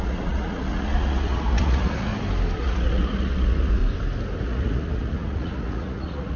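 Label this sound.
street ambience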